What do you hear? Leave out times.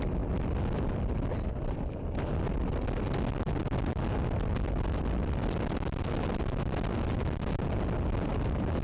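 Storm wind of about 40–45 mph buffeting the microphone in a loud, steady low rumble, with gusts rushing through tall grass and trees.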